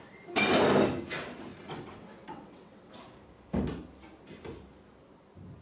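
Handling noise of a track-saw guide rail and wooden crosscut jig on a workbench: a short rough scrape about half a second in, a solid knock about three and a half seconds in, then a few lighter knocks as things settle.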